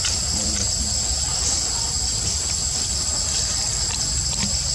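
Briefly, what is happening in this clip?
Steady insect chorus in forest: a continuous high buzz with a thin unbroken whine above it. A few faint short clicks are scattered through it.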